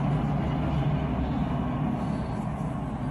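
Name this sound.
background rumble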